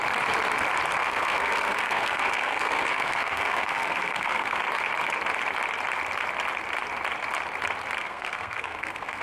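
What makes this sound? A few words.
crowd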